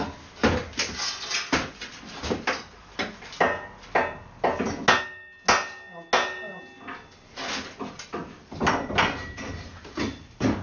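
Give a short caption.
Irregular hammer blows and clanks on steel as a propped steel beam is knocked sideways into position.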